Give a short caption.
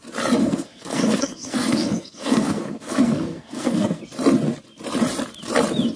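Hand-milking a cow into a steel bucket.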